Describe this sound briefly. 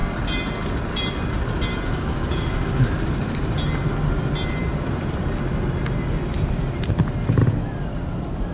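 Steady wind rumble on the microphone with open-air ambience.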